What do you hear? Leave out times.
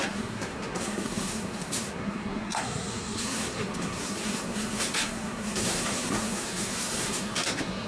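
Steady low hum of kitchen equipment, with scattered light clicks and knocks of hands working at a stainless steel glazing station and wire cooling rack.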